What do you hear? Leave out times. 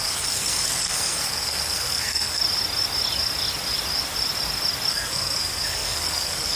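Insects trilling in a steady, high, pulsing chorus.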